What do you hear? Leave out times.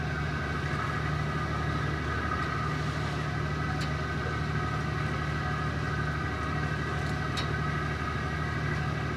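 Steady drone of an idling engine or similar machinery, a low hum with a few steady higher tones over it.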